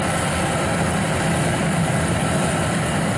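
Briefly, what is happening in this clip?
Yanmar AW1000V combine harvester running steadily under load while cutting rice, its engine and threshing mechanism making a continuous, even machine drone.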